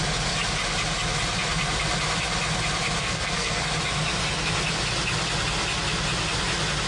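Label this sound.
dog panting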